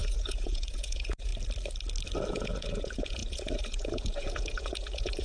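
Water bubbling and gurgling in irregular small pops over a low steady rumble. It cuts out for an instant about one and a half seconds in.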